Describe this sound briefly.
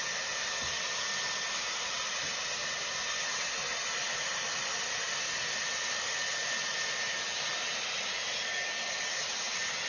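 Dyson Airwrap with its round brush attachment running steadily: an even rush of blown air with a faint, steady high whine from the motor.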